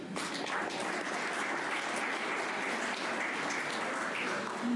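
Audience applauding, a steady patter of many hands clapping that cuts off abruptly at the end.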